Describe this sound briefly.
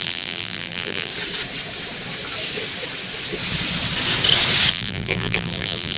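Chicken pieces sizzling on a hot flat-top teppanyaki griddle.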